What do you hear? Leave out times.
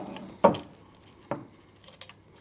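Wire hanger and its clip being handled and fitted to a finned metal heatsink: scattered small clicks, taps and light metallic rattles.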